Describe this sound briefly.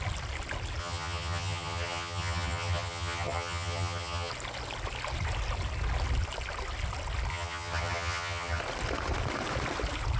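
Water running and trickling steadily at a koi pond, over a fluctuating low rumble.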